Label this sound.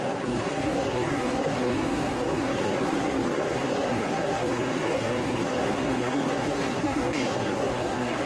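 cooling tower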